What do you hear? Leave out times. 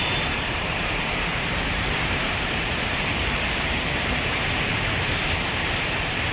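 Street traffic on a rain-wet road: a steady hiss of rain and tyres on wet tarmac.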